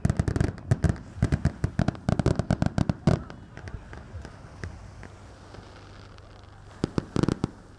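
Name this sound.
fireworks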